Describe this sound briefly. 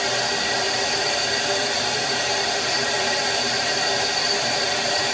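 Steady whirring hiss with a faint, even whine, unchanged throughout.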